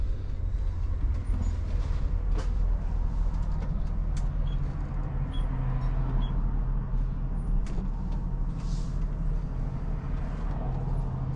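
Inside the cab of a diesel-pusher motorhome pulling out onto the road: its rear-mounted 325 hp Cummins 6.7-litre diesel drones low and steady, with scattered clicks and creaks from the body as the chassis twists.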